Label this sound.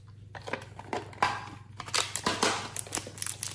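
slime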